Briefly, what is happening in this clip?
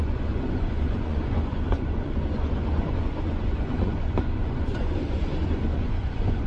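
British Rail Class 205 'Thumper' diesel-electric multiple unit under way, its English Electric four-cylinder diesel engine running with a steady, deep, rapid throb over the rumble of the train on the track.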